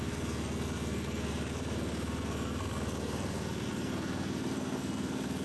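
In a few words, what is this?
dirt bike engine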